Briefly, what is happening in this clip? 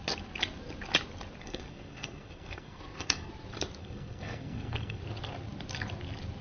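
Close-up chewing and biting of skewered street food, picked up by a lapel microphone: a steady run of sharp, irregular wet mouth clicks and smacks.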